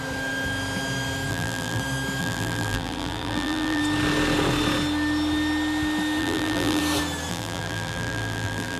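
Vacuum cleaner motor running with a steady high whine while it drives a LEGO single-sliding-valve vacuum engine. From about two and a half seconds in, the pitch steps up and a louder rush of air is drawn through the engine for a few seconds. The whine winds down near the end.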